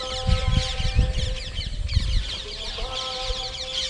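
Many birds chirping together in a dense, continuous chatter of quick high calls, over a few faint steady tones and irregular low rumbles in the first half.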